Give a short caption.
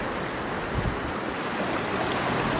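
Surf washing onto the beach with wind on the microphone: a steady rush.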